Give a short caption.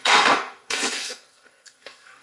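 Brown paper mailing bag rustling and crinkling in two short bursts as items are pulled out of it.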